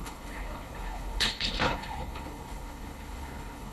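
Two sharp clicks less than half a second apart, about one and a half seconds in, with a few faint ticks between them, from tools being handled at the soldering bench. A low steady hum runs underneath.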